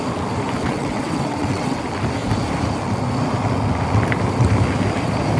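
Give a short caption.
Mountain bike riding down a dirt trail strewn with dry leaves: steady tyre noise over dirt and leaves with many small clicks and knocks, and wind on the microphone.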